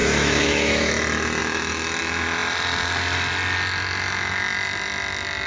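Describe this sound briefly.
Izh two-stroke sidecar motorcycle riding up and passing close by.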